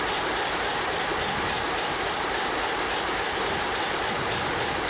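Tk3 steam locomotive standing and venting steam in a steady, loud hiss.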